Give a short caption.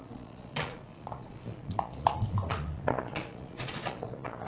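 Sharp clicks and clacks of backgammon play: checkers set down and slid on the board, and dice shaken and rolled onto it.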